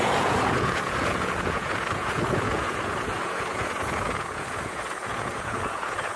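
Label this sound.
wind noise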